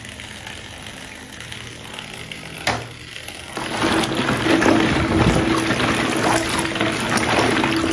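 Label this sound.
water splashing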